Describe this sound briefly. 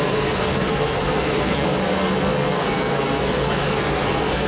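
Mondial A-08 electric fan heater running: a steady rush of blown air with a low motor hum underneath.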